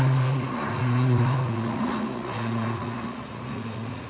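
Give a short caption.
Beechcraft 200 Super King Air's twin PT6A-60A turboprops at takeoff power, a low propeller drone with stacked overtones. It pulses slowly and fades steadily as the aircraft climbs away.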